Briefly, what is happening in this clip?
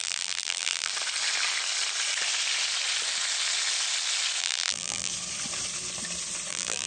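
Climbing perch (koi fish) frying in mustard oil in an iron wok.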